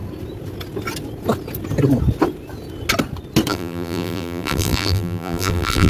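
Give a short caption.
Scattered metal clinks and knocks with some jangling, from hands-on work on a truck engine slung in chains.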